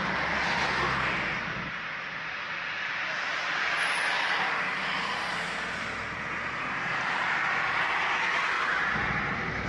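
Road and wind noise inside a moving car: a steady rushing hiss that swells and fades three times.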